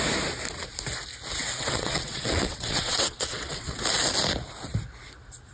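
Paper towel rustling and crinkling in the hand as a wrapped specimen is unwrapped, a run of short irregular scrapes that dies away about four and a half seconds in.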